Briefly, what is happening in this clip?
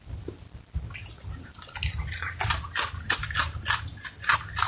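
A raccoon and an opossum chewing and crunching dry food and biscuits, faint, in quick runs of crisp crunches with a couple of short pauses.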